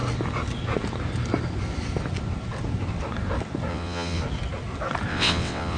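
Golden retriever panting softly, with a few faint clicks and a sharper tick about five and a half seconds in.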